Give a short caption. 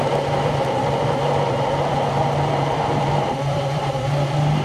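Vitamix S50 blender motor running with a steady low hum, straining under a thick frozen ice cream mix. The machine is overloaded and slowed, still short of full speed.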